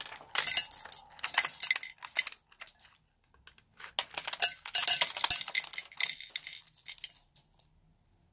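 Tiny foam beads crackling and pattering into a clear bowl as a bead-filled balloon is squeezed and snipped open with scissors, in two spells of dense clicking.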